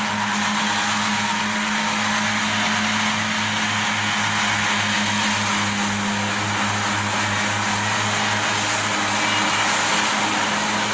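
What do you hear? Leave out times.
Claas Cougar 1400 self-propelled mower running steadily under load while mowing: a diesel engine hum mixed with the whir of its disc mowing units cutting grass.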